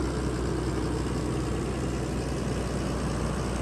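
Large farm tractor's diesel engine idling steadily.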